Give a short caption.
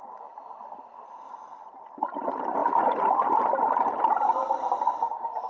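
Scuba diver breathing through a regulator underwater.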